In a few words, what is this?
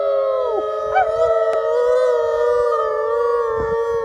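dog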